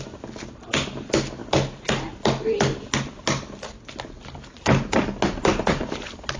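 A lump of slime slapped down onto a tabletop by hand again and again: a quick run of sharp wet smacks, about three a second, with a pause of about a second midway.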